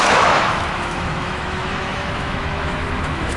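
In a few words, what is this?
firecracker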